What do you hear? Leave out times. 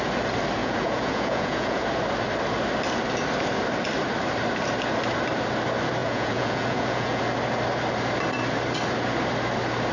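Saucepan of frozen green beans heating on an electric stove: a steady hiss with a handful of short clinks of the pot and its glass lid.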